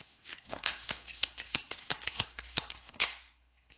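A deck of fortune-telling cards shuffled by hand: a quick run of light card-on-card clicks and slaps that stops a little after three seconds in.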